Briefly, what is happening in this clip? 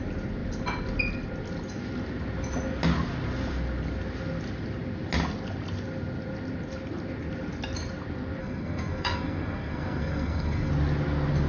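Metal ladle clinking repeatedly against a steel cooking pan and plate while hot broth is scooped and poured over a plate of sheep's head and trotter meat, with liquid splashing between the clinks.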